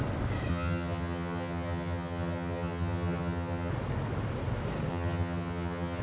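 Outdoor ambience: a steady high insect drone over a low rumble, with a few short chirps about half a second in.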